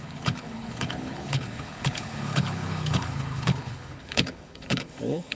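Repeated sharp clicking, about twice a second, over a low steady hum inside a car, as the seatbelt buckle and its freshly spliced chime-switch wiring are wiggled to check that the connection holds.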